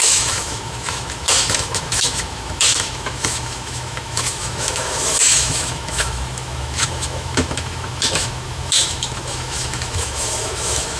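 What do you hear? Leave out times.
Plastic retaining clips of a 2007 MacBook's display bezel snapping into place as the bezel is pressed back onto the screen. Sharp, irregular clicks and snaps.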